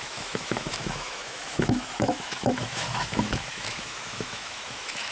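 Footsteps of LOWA Renegade hiking boots on forest ground covered in dry leaves: irregular crunches and rustles, with a run of heavier steps about two to three and a half seconds in.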